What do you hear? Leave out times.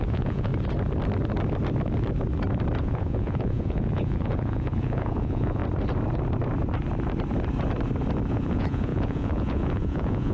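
Steady wind rushing over the microphone while riding a Kawasaki Vulcan S at road speed, with its 649 cc parallel-twin engine and road noise underneath.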